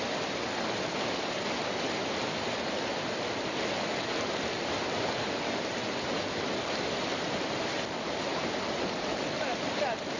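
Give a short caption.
River rapids: whitewater rushing steadily over and around rocks.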